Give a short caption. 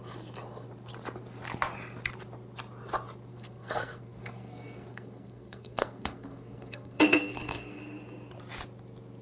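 Close-up eating sounds of steamed red snow crab.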